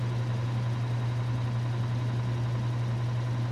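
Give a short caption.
The 1931 Frigidaire W-5 refrigerator's condensing unit (electric motor and flywheel compressor) running quietly with a steady low hum, just started after being charged with refrigerant.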